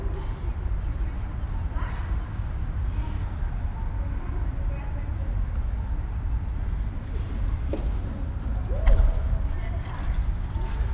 Stallschreiberstraße, Berlin, Deutschland - new building quarter
yard ambience at the newly build residential area near Jakobstr / Stallschreiberstr. A few kids playing, echos of their voices and other sounds, reflecting at the concrete walls around.
(Sony PCM D50, DPA4060)